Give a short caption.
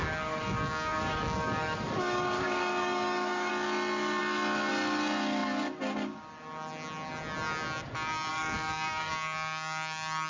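Truck air horns blowing long sustained blasts as trucks drive past, several horns overlapping.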